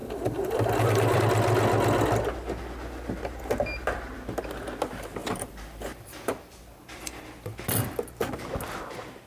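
Pfaff Passport 2.0 sewing machine stitching through layers of denim in one short, fast, even run of about two seconds, starting about half a second in. Scattered clicks and taps follow as the work is handled, with one sharp click near the end.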